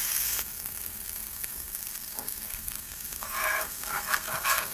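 Salmon fillets sizzling in oil on a Blackstone flat-top griddle, a steady hiss that drops in level after about half a second. From about three and a half seconds in, a metal spatula scrapes across the griddle as it slides under a fillet.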